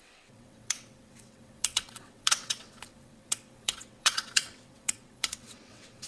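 Irregular light metallic clicks from the starter motor's 6 mm mounting bolts and hand tools against the aluminium engine case as the bolts are fitted. A steady low hum sets in about half a second in and runs beneath them.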